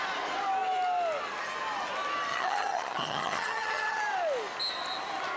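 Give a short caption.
Arena crowd noise: many spectators and coaches shouting and calling out at once over a steady hubbub.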